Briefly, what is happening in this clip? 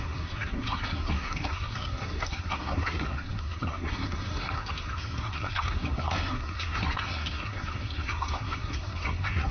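Water trickling as it drains through a pipe over a steady low pump hum.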